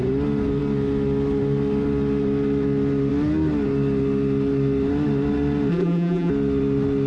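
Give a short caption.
Kawasaki 750 two-stroke jet-ski engine driving a jet jon boat at steady high throttle, a loud steady drone.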